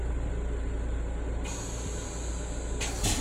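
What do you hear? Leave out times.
Steady low rumble of a Metro-North M7 railcar under way, heard inside its restroom.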